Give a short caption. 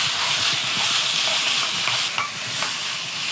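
Pieces of pork sizzling as they fry in a wok, stirred with a wooden spatula that now and then ticks against the pan.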